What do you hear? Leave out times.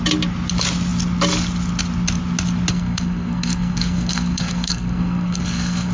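Soil and dead leaves being scraped and turned with a digging tool: irregular scraping and crunching strokes.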